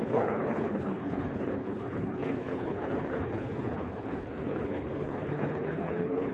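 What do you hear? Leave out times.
Motorcycles riding slowly together at low revs, the nearest engine a Honda CBF600 inline-four.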